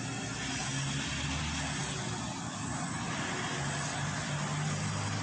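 An engine running with a low hum, growing louder near the end.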